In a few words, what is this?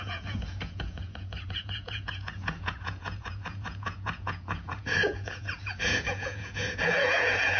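breathing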